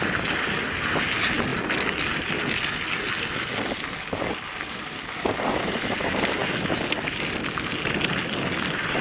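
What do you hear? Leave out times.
Wind rushing over the camera's microphone on a moving mountain bike, with the tyres rolling over a dirt and gravel trail and small rattles and ticks from the bike.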